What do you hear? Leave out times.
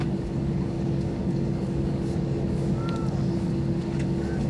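Cabin noise inside an Airbus A321 on the ground: the engines running at idle, a steady hum with a constant mid tone over a low rumble, with a few faint clicks.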